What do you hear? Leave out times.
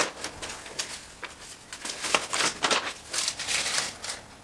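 Sheets of paper being handled, shuffled and crumpled.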